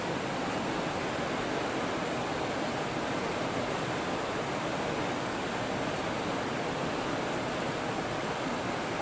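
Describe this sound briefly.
Steady rushing of the Krimml Waterfalls, a tall cascading mountain waterfall, with no break.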